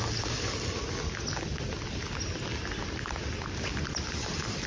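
Light rain pattering faintly, heard as a soft steady hiss with scattered irregular drop ticks, a few of them louder a little past the middle.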